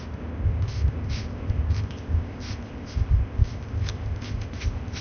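Hand-held plastic spray bottle misting the inside of a glass terrarium: a run of quick, short hissing squirts, about two a second.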